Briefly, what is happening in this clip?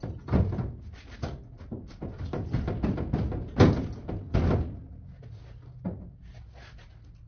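Irregular thuds and knocks, some with a short scrape, from hand work on the truck's sheet-metal body.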